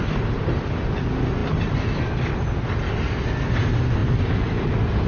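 Freight cars loaded with trash containers rolling past at low speed: a steady low rumble of steel wheels on the rails, with a few faint clicks.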